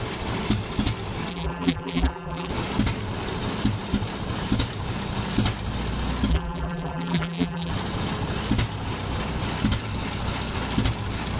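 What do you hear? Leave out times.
1921 Rumely OilPull tractor's kerosene-burning engine running, a rapid uneven knocking over a low rumble.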